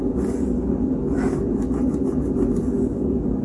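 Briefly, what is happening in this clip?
Pencil drawing lines along a steel ruler on paper: several short scratching strokes over a steady low hum.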